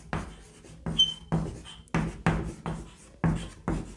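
Chalk writing on a blackboard: a quick run of taps and scrapes, about two to three strokes a second.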